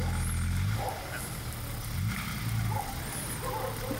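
Range Rover P38 engine revving in two short bursts of throttle as the truck crawls over rocks, a low rumble in the first second and again briefly between two and three seconds in, idling between.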